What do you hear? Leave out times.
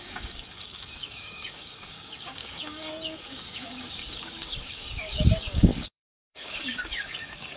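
Chickens: a steady run of short, high, falling peeps, with a few lower clucks mixed in.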